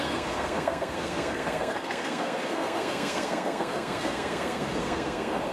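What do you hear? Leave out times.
Freight train of tank cars rolling past, a loud, steady rumble of steel wheels on rail with the clickety-clack of wheels over rail joints.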